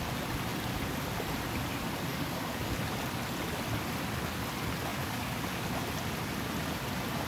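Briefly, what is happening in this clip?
Scottish Highland burn flowing steadily, a constant rush of water.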